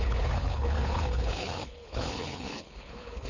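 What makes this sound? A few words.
monster truck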